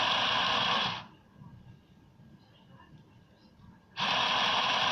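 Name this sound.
sewing machine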